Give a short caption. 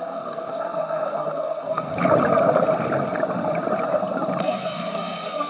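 Scuba diver breathing on a regulator, heard underwater.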